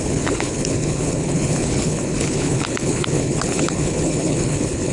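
Steady hiss of a pot of water heating for tea, with a cluster of sharp crackles about three to four seconds in.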